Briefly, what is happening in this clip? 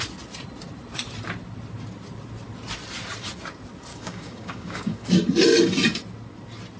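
Rustling and scraping handling sounds as someone shifts about on a woven plastic tarp.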